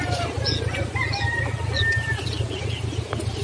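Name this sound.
rooster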